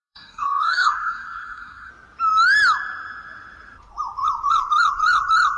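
Whistled bird calls: two rising-then-falling whistles about two seconds apart, then a quick run of repeated warbling notes, three or four a second.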